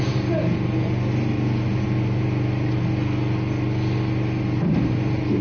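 Steady low machine hum made of several even tones, with a brief low thump about four and a half seconds in.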